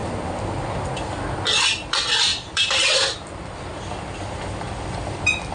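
Metal spatula scraping against a black wok in three quick strokes about one and a half seconds in, as fried rice vermicelli is scooped out onto a plate, over a steady low background hum. A light clink follows near the end.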